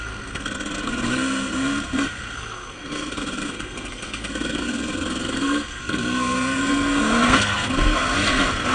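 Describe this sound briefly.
Dirt bike engine revving up and down as it is ridden around a motocross track, its pitch rising through each gear and dropping off between, over a steady rush of noise.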